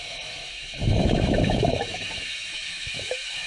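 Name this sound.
diver bubbles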